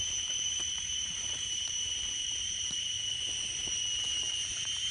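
Steady, high-pitched drone of forest insects, with a few faint clicks of hands working in the leaf litter.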